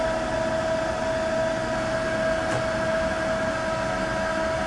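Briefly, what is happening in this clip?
Beaten egg sizzling and crackling as it cooks in rectangular egg-roll pans over gas burners, under a steady droning hum with several high steady tones.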